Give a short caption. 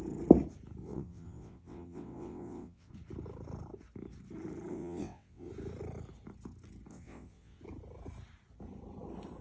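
Orange tabby cat purring while her head is scratched.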